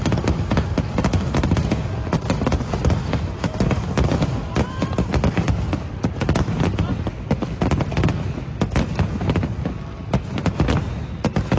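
Fireworks display going off: a fast, uneven run of sharp bangs, several a second and often overlapping, over a continuous low rumble, with people's voices underneath.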